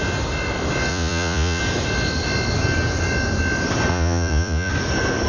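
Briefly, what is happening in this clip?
Double-stack container train rolling by at speed: steady rumble and clatter of the well cars over the rails, with intermittent high wheel squeal. A grade-crossing bell rings steadily throughout.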